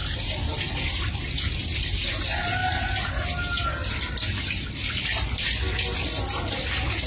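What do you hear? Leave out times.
Water running from a tap and splashing onto a wet concrete floor as a puppy is scrubbed under it by hand: a steady splashing hiss.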